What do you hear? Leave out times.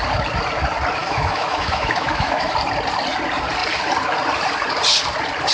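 Shallow mountain river water trickling and flowing over stones, a steady rush.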